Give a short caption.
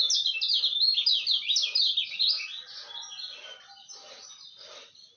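Caged male lemon-bellied white-eye (kecial kuning) singing.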